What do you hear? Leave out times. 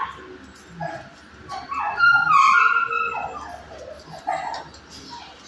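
Dogs in a shelter kennel barking, yipping and whining in repeated short bursts.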